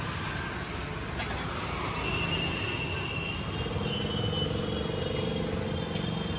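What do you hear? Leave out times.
Busy street ambience: a steady rumble of road traffic with people talking in the background.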